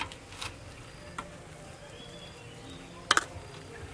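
Metal ladle stirring agati flowers in a metal pot of hot broth, knocking lightly against the pot a few times, with one sharper clank about three seconds in.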